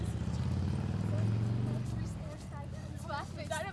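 A motor vehicle's engine passing close by, swelling to its loudest about one and a half seconds in and then easing off, while people's voices talk and call out over it.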